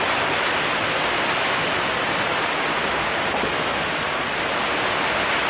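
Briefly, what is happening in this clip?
Steady rushing noise of a typhoon storm: heavy rain and wind outside.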